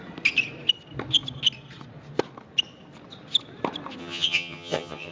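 Tennis rally on a hard court: rackets striking the ball and the ball bouncing on the court in a run of sharp pops, with short high squeaks of tennis shoes on the court surface between them.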